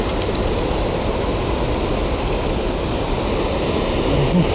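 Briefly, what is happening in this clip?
Steady rushing background noise, with a few faint clicks.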